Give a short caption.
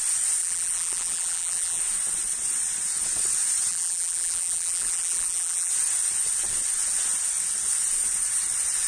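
Sea surf.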